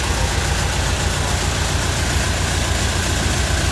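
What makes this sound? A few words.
engine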